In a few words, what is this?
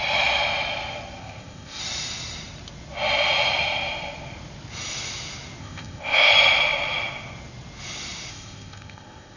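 breathing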